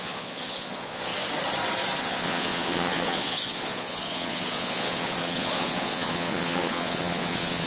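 Automatic shrink-sleeve labelling machine on a bottled-water line running, a steady rushing hiss of machinery that dips briefly about a second in and again near the end.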